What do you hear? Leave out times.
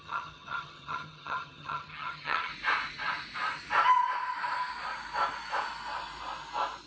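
Sound-fitted OO gauge model steam locomotive chuffing in a steady, even beat with a steam hiss, played from its DCC sound decoder.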